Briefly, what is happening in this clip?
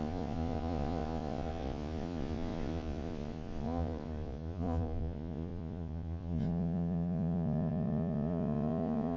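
2014 Nissan 370Z's 3.7-litre V6 heard from inside the cabin, driven hard on track: engine pitch climbs under full throttle and drops several times as the car brakes and shifts for corners, with short sharp blips during the downshifts.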